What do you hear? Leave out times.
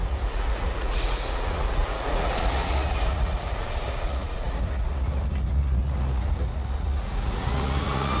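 Diesel engine of an 8x8 off-road trial truck working under load as it crawls through a deep dirt trench.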